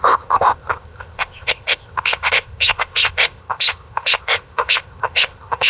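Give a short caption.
Chukar partridge calling.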